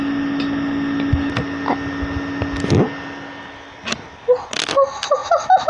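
A steady electrical-sounding hum that stops about two and a half seconds in with a thump, then knocks and clicks of a phone being handled and moved, with a high voice of wavering pitch near the end.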